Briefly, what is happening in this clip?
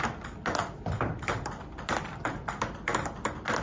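Table tennis ball in a backhand rally: a steady run of sharp clicks as the plastic ball is struck by the paddles and bounces on the table.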